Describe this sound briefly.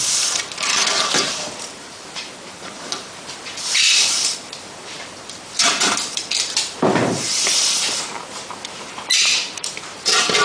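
Scattered light scraping, rubbing and clinking of an aluminium roller-blind tube and bottom rail being handled and slid across a worktable, in short irregular bursts with a few sharp clicks.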